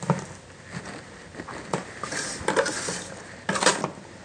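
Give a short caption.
Cordless pin nailer driving pin nails into thin glued wood strips: about seven short, sharp shots in two groups, with quieter clicks of the strips being handled between them.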